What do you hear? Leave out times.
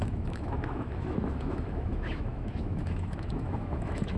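Wind buffeting the microphone aboard a fishing boat: a steady low rumble with a few faint clicks.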